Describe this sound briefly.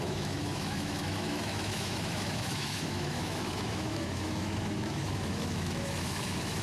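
Several demolition derby cars' engines running loud and steady together, overlapping so no single engine stands out.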